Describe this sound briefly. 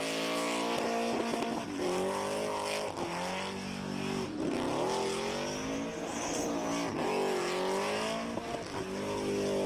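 Supercharged Holden Commodore doing a burnout: the blown engine is held high in the revs.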